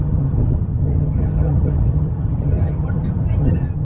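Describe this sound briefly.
Steady road and engine rumble inside a moving car's cabin, with voices talking over it throughout.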